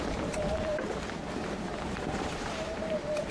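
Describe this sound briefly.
Mountain bike rolling over a dirt trail thick with dry fallen leaves: continuous tyre noise through the leaf litter with the clicks and rattles of the bike over bumps, louder in stretches.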